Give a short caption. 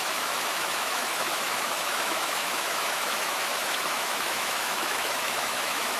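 Small rocky brook tumbling over stones: a loud, steady rush of running water.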